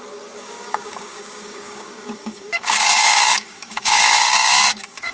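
Household electric sewing machine stitching a strap onto a fabric cover, running in two short bursts of steady buzzing, the first about three seconds in and the second a moment later.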